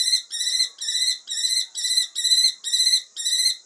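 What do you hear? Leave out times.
A kestrel calling.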